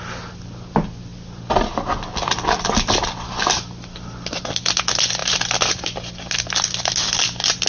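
Foil wrapper of a Magic: The Gathering booster pack being torn open and crinkled: a single click about a second in, then a run of rips and crackles that gets busier toward the end.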